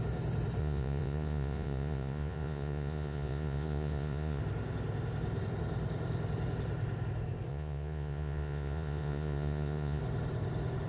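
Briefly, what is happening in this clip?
Semi-truck's diesel engine and road noise heard from inside the cab while driving, a steady low drone that holds even throughout.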